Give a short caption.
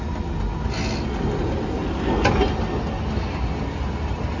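Hiroshima Electric Railway streetcar No. 352 rumbling along its street track as it passes and pulls in, with a few sharp knocks.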